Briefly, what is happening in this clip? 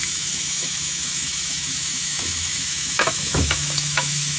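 Steady hiss from a pot of water heating on the stove.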